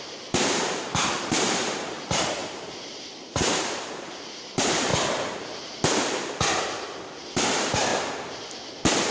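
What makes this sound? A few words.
fireworks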